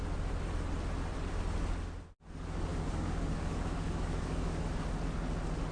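Boat's outboard motor running steadily under way, under a heavy rush of wind and water on the microphone. The sound drops out for a split second about two seconds in, then carries on unchanged.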